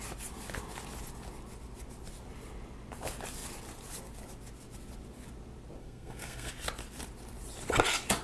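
A deck of tarot cards being shuffled by hand: faint, soft rustling with occasional card clicks. Near the end it grows louder, with sharper snaps as cards are drawn from the deck and laid down.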